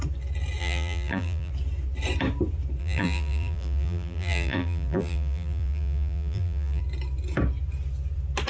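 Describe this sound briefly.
Combed wool being pulled by hand off the metal tines of a clamped wool comb: faint, repeated scratchy swishes of fibre dragging through the tines.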